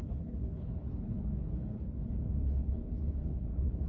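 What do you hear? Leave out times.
Heavy diesel engine running with a steady low rumble, with a few faint knocks.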